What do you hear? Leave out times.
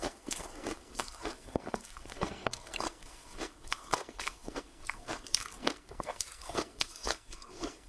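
Close-miked crunching and chewing of frozen shaved ice coated in matcha and milk powder: a dense, unbroken run of crisp crunches.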